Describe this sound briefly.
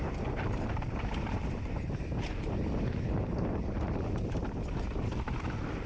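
Wind buffeting the camera microphone of a mountain bike riding fast down a dirt trail. Tyres roll over the ground and the bike rattles in scattered sharp clicks.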